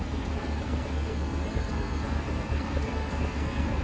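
Fishing boat's engine running, a steady low rumble that pulses evenly several times a second.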